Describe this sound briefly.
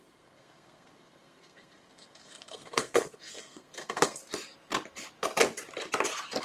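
Scissors snipping through paper in quick repeated cuts.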